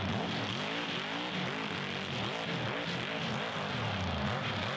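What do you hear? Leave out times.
A 2100-horsepower mega truck's engine revving hard as it runs through a mud pit.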